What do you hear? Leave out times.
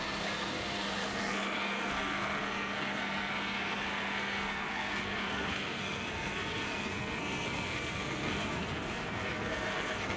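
Large four-wheel-drive John Deere tractor's diesel engine running steadily under load as it pulls a planter.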